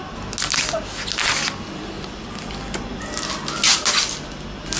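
Clear plastic wrap being torn and peeled off a new MacBook Air's cardboard box, crinkling in a few short rips, then a longer one near the end.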